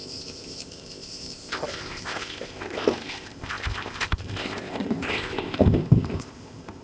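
Insects trill steadily in the background, then a hooked trout splashes at the surface beside the kayak. After that come knocks and bumps against the plastic kayak hull, loudest about five and a half seconds in.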